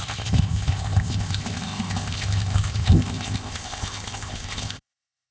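Water bubbling up and trickling down through a two-tier natural stone boulder bird bath fountain, with a steady low hum under it. The sound cuts off suddenly about four and a half seconds in.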